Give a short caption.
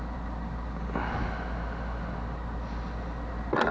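Steady low hum with faint hiss, a brief rustle.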